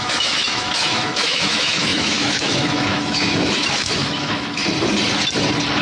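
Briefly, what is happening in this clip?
Hot nut-forging line machinery running: a continuous mechanical din with frequent light metallic clinks and knocks, over a faint steady tone.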